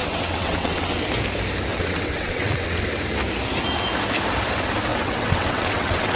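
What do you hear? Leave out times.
Steady hiss of rain falling outdoors, with a faint low rumble underneath.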